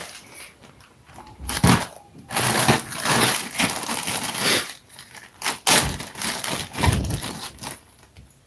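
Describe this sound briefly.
Clear plastic bag rustling and crinkling in the hands in irregular bursts as a small plastic figure is taken out.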